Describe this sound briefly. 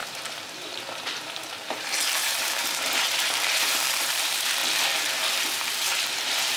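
Chicken pieces with chopped tomato, ginger and green chillies sizzling in hot oil in a pot while a wooden spatula stirs them.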